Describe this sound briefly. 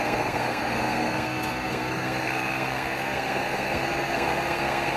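Onboard sound of a racing kart's single-cylinder four-stroke Briggs & Stratton World Formula engine under full throttle.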